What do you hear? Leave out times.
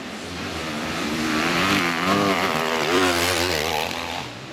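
Motocross motorcycle engines revving up and down over and over, the pitch climbing and falling as the bikes are ridden hard.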